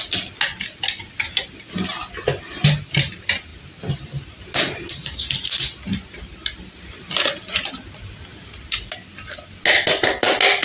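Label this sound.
toy iron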